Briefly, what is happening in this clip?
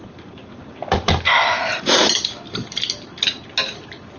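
Close-up eating sounds: chopsticks and a ladle-spoon clinking against an aluminium ramen pot and bowl in scattered sharp clicks.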